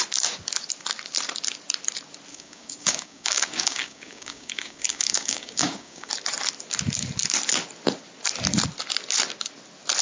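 Clear plastic bag crinkling and rustling in irregular bursts as a model plane's small tail stabilizer is unwrapped from it, with a couple of sharper crackles.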